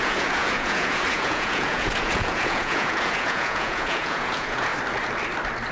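Audience applauding steadily, fading away near the end.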